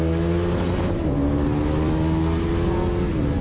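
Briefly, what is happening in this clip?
Motorcycle engine accelerating.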